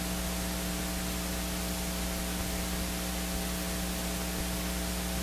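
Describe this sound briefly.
Steady electrical mains hum with faint hiss: a constant drone of several steady tones that does not change.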